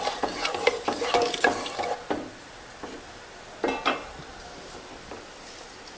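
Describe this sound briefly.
A spoon stirring and scraping in a cooking pot of curry.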